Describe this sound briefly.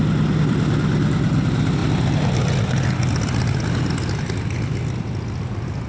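Biplane's piston engine and propeller flying low past.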